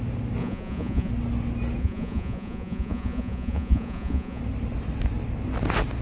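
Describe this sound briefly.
A steady, low engine drone.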